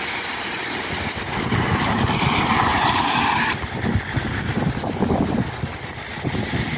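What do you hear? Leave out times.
Vehicles passing on a wet road.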